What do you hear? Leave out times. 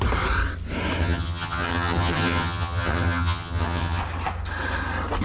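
A person's heavy, panting breaths close to the microphone.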